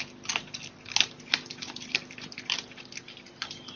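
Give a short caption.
Red fox eating meat from a plastic dish.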